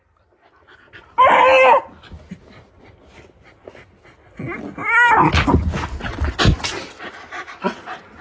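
Shiba Inu giving two loud, high yelping barks about three seconds apart, frustrated at a plastic bottle cap out of reach under the sofa, with scratching and knocking as it paws at the sofa and a sharp knock near the middle.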